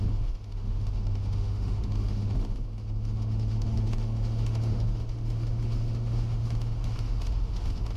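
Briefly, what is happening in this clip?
BMW M140i xDrive's 3.0-litre turbocharged straight-six heard from inside the cabin, pulling steadily at moderate revs, over a steady hiss of tyres on wet tarmac.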